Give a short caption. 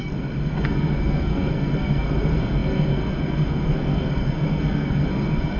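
Steady low hum of a café's room tone.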